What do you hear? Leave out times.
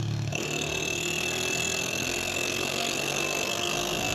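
Honda CG125's single-cylinder four-stroke engine and exhaust running while the motorcycle is ridden, heard close to the muffler.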